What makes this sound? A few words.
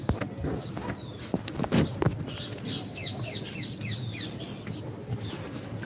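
bird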